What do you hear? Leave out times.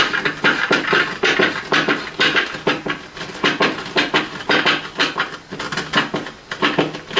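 Hand screwdriver driving screws through a plastic vacuum wall mount into drywall anchors: a steady run of small clicks and creaks as the screw turns.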